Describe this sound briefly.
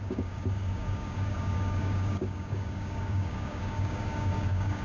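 Steady low rumble of a small vehicle rolling over pavement, with a faint steady whine on top.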